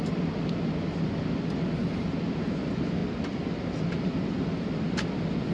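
Steady cabin noise inside an Airbus A330-300 airliner: the even drone of engines and air conditioning, deepest and strongest low down. A faint click about five seconds in.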